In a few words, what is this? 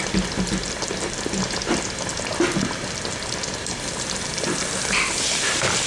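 frying food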